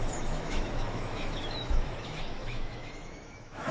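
Outdoor background ambience: a steady hiss of noise with scattered short bird chirps, fading out shortly before the end.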